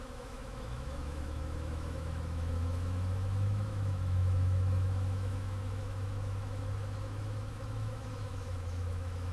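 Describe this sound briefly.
Steady buzzing hum of a honey bee swarm clustered on a tree branch.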